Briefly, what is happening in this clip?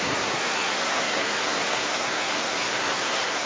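Creek whitewater cascading steeply over bedrock ledges: a steady, even rush of falling water.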